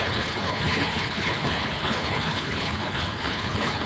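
Steady low rumble of a slow-moving vehicle: engine and road noise.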